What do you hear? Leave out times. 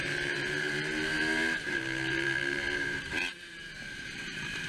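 Symoto 140 pit bike's small single-cylinder four-stroke engine, ridden hard: it revs up through the gears in repeated rising sweeps, drops back between them, and rises again out of the corners.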